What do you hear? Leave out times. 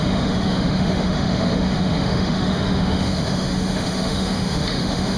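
Steady noise of a glass-blowing workshop floor, with furnaces and ventilation running: an even rushing sound over a constant low hum.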